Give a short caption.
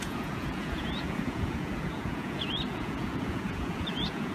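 Wind rumbling on the microphone, with about four short high bird chirps spaced through it.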